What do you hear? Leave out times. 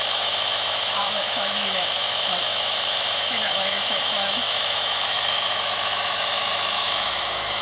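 Handheld 12-volt car vacuum running as an air compressor, its small electric motor buzzing steadily as it pumps air through a hose into an exercise ball.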